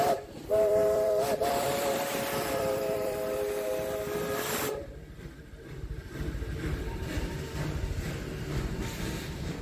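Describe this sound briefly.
Steam locomotive working.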